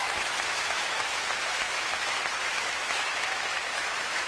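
A large audience in a hall applauding loudly and steadily in approval of a question just put to the speaker.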